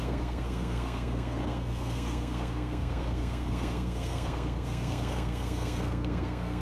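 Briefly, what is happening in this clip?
Varnished wooden motorboat under way at steady speed. Its engine gives a steady low hum beneath wind buffeting the microphone and water rushing along the hull.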